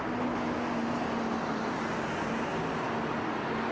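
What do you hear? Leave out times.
City street traffic noise: a steady rumble of road vehicles, with a constant low hum running underneath.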